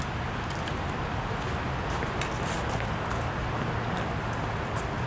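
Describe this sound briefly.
Outdoor ambience: a steady low rumble and hiss, with scattered footsteps and light taps on a stone landing.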